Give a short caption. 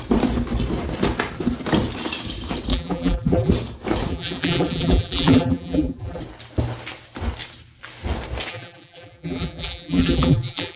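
Dyed gym chalk blocks crushed in the hands, crunching and crumbling into powder in repeated bursts.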